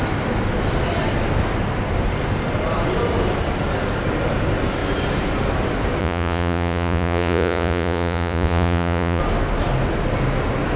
cologne, mediapark, cinedom, foyer - cinedom, move up
move from ground level to 3rd floor by elevators and escalators.
(binaural, use headphones!)
10 October 2010, 18:00